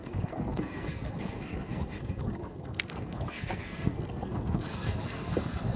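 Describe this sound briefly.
Wind buffeting the microphone, with three spurts of high buzzing from a spinning reel's drag as a big queenfish strips line.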